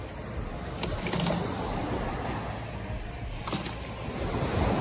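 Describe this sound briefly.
Surf washing on the shore.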